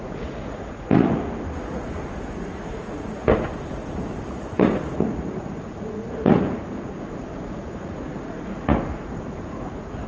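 Aerial firework shells bursting one at a time: six sharp bangs, irregularly spaced one to two and a half seconds apart, each trailing off briefly.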